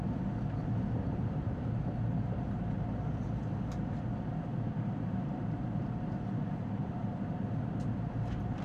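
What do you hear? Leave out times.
Cabin noise of a 485-series electric train moving along a station platform: a steady low rumble with a faint constant hum and a few light clicks.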